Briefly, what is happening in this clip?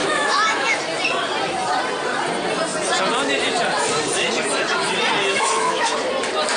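Crowd chatter in a large hall: many overlapping voices of children and adults talking at once, with no single voice standing out.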